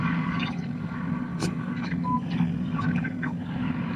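Clicks and rattles of metal nail tools in a clear plastic storage box being handled, over a steady low hum, with a sharp click about one and a half seconds in and a short beep a little past halfway.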